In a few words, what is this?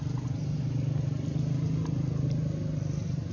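vehicle engine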